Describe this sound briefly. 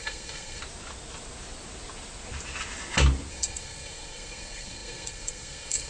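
Small screwdriver clicks and ticks against a metal drive bracket and screws as an SSD is fastened in.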